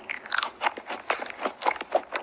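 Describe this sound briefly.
Close-miked biting and chewing of macarons.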